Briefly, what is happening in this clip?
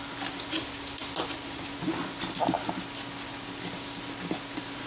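Irregular small metal clicks and taps of a screwdriver and small parts being worked on the top of a Kodak Retina Reflex S camera body.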